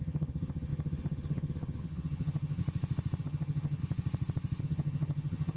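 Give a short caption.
Honda Zoomer-X scooter's single-cylinder engine idling with a fast, steady clicking from the valve train: loose valve tappets, the sign that the valve clearance needs adjusting.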